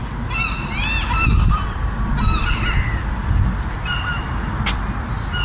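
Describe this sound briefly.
A flock of water birds on a lake calling, many short calls in quick series, each rising and falling in pitch, over a steady low rumble.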